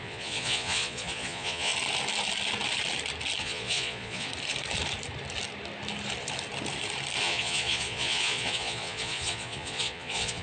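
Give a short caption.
Plastic packaging crinkling and rustling in irregular waves as hands open a plastic courier mailer and handle shirts sealed in clear plastic bags.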